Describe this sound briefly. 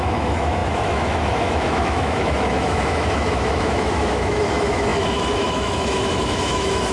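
Coupled E3 and E2 series Shinkansen trains pulling into the platform and braking.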